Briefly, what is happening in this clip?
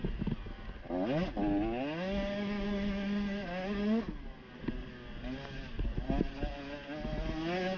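Dirt bike engine being ridden hard off-road.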